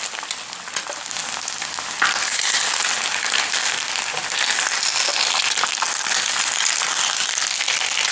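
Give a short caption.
Egg frying in oil in a nonstick frying pan: a steady sizzle full of small crackles and pops.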